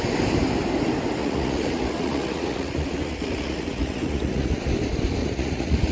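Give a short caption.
Ocean surf washing onto a sandy beach, a steady rush that swells louder now and then, with wind buffeting the microphone.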